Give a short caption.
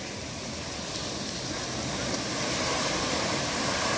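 Small sea waves breaking and washing up over a sandy beach around rocks.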